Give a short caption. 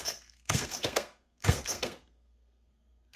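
Redcat SixtyFour RC lowrider hopping on its single servo: the front end is flung up and the wheels, chassis and bumper bang back down on the floor. This makes a long series of sharp knocks and clatters in irregular bursts with short pauses between them.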